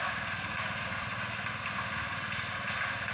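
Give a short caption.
An engine running steadily, with a few short rushes as wet concrete is tipped from a bucket and slides down a chute into a footing trench.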